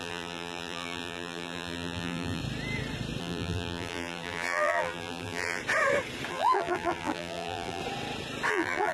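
Women laughing: a couple of short vocal sounds, then two bouts of rapid, choppy laughter, the second near the end, over steady outdoor background noise with a low rumble swelling for a couple of seconds early on.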